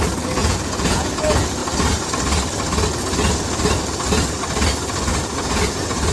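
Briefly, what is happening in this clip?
Diesel tractor engine idling, with a steady low throb.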